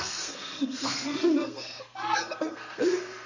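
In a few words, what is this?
laughter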